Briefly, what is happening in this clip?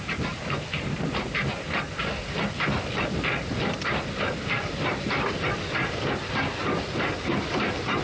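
Two South Maitland Railways 10 class steam tank locomotives working a loaded coal train, their exhaust beating rapidly and regularly.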